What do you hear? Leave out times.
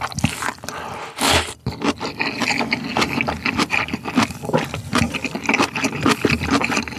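Close-miked eating of instant ramen.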